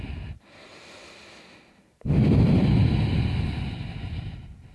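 A woman breathing deeply and audibly: one breath fades out about half a second in, and after a short lull another loud breath starts about two seconds in and slowly fades.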